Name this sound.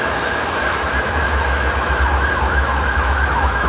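street traffic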